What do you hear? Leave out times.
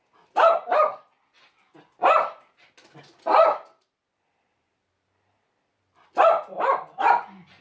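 Small curly-coated dog barking in short bouts of one to four barks.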